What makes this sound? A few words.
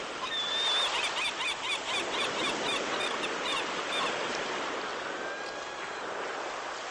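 ocean surf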